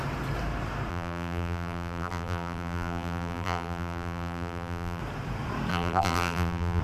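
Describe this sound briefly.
Steady road traffic noise with a low hum, and a few light clinks of spoon and chopsticks against a bowl.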